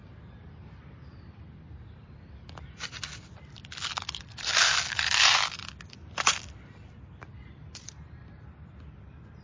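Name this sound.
plastic box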